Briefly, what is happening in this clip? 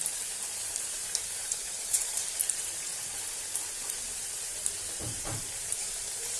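Pakora batter of gram flour, potato and onion deep-frying in hot oil in an iron kadhai: a steady high sizzle with fine crackling.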